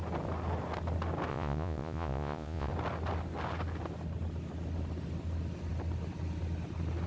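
Ship's engine droning steadily, low and loud, while the vessel runs under way, with wind buffeting the microphone in gusts, mostly in the first half, and wake water rushing alongside.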